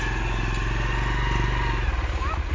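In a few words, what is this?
motorcycle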